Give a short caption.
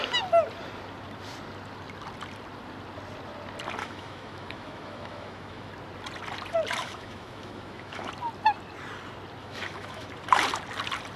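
A courting pair of black swans calling.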